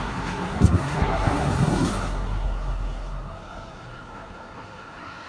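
Low steady hum of an idling car heard inside the cabin, with a sharp thump about half a second in and a rustle after it; the hum drops away a little after halfway, leaving quieter cabin noise.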